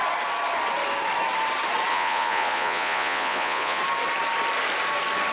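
Theatre audience applauding loudly, with long held cheers over the clapping.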